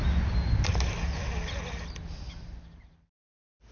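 Wind rumbling on an outdoor microphone at the lake edge, with a sharp click about a second in and a fainter one later. The sound fades out to silence near the end.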